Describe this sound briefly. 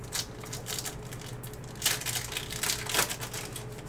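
Foil wrapper of a Donruss Elite football card pack crinkling and tearing as it is opened by hand.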